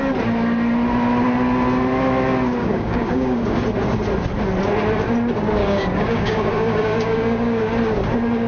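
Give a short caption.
Peugeot 208 R2 rally car's 1.6-litre four-cylinder engine, heard from inside the cabin, revving up and dropping back again and again through gear changes at speed.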